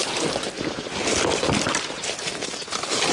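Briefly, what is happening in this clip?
Branches and dry leaves brushing, snapping and crackling against clothing and gear, with footsteps, as someone pushes through dense thorn bush; the sound comes in irregular bursts.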